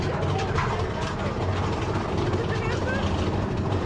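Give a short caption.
Big Thunder Mountain Railroad mine-train roller coaster running along its track with a steady loud rumble and rush of wind on the microphone. Riders' voices and shouts come through over it.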